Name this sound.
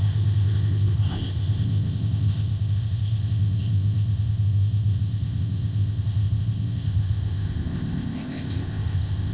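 turboprop engine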